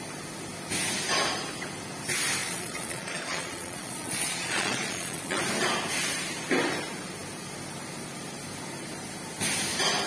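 Bottle labelling machine on a water-bottling line running with a steady background noise, broken every one to two seconds by short hissing bursts.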